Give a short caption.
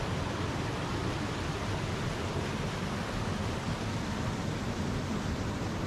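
Small creek waterfall rushing and splashing over rocks close by: a steady, loud, full rush of falling water.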